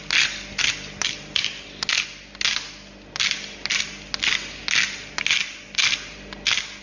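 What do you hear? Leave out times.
A hand-twisted spice grinder grinding seasoning over raw chicken wings.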